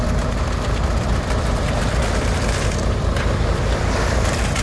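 Concrete mixer truck running with its drum turning, a steady rumble, as concrete slides out down the chute.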